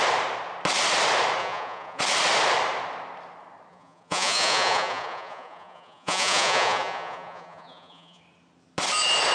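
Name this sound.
pistol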